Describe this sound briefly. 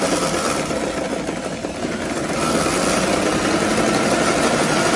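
Motor of a 3D floor polisher with vacuum cleaner running with a steady whine.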